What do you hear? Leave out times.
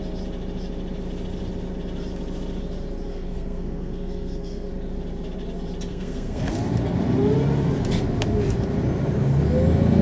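Mercedes-Benz O 530 G Citaro articulated bus's diesel engine running steadily at low revs.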